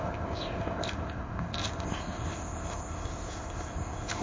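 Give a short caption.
Close-miked eating sounds: chewing of rye bread and herring.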